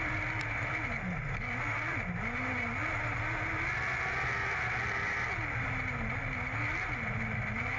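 Modlite dirt-track race car engine heard from inside the cockpit, running hard on a qualifying lap. Its pitch dips and climbs again several times as the car goes through the turns of the oval.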